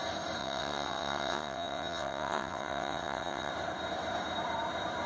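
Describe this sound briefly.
EMD WDP-4D diesel-electric locomotive's 16-cylinder two-stroke 710 engine running loud and steady under power as the train departs, with a thin high whine held over it.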